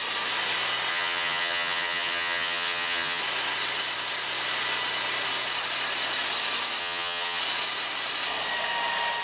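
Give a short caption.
Lucas portable sawmill running steadily while it saws a slab off a large log: a constant engine drone with a steady high whine over it.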